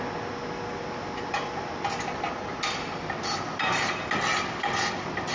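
Ratcheting wrench clicking as it turns a caliper bracket bolt on a rear disc brake: a few scattered clicks, then a quicker run of clicks from about three and a half seconds in, some with a short metallic ring.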